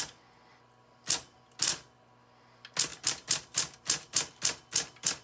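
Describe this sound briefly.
Smith-Corona Coronet Super 12 electric typewriter being typed on: quick runs of sharp key strikes.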